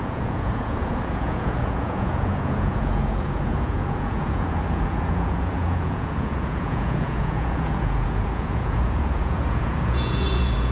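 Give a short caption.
Steady city road traffic.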